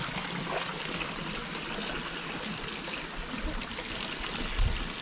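Spring water running steadily, an even rushing hiss, with a brief low thump about four and a half seconds in.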